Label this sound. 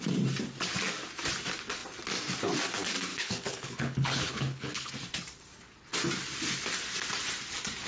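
plastic wrap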